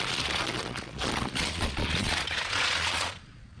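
Crumpled brown packing paper rustling and crinkling loudly as it is pulled out of a cardboard box, stopping a little after three seconds in.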